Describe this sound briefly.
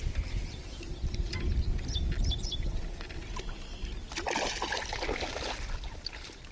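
Water sloshing and lapping around a landing-net camera held partly under the surface, heard as a muffled low rumble.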